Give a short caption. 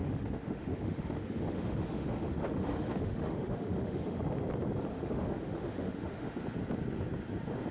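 Small business jet on approach to land, its engines giving a steady noise.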